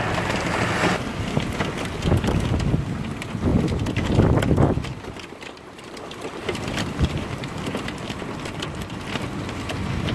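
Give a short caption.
Hail and heavy rain pelting down, a dense crackle of countless small hits over a steady hiss, with vehicles driving through the water on the wet road.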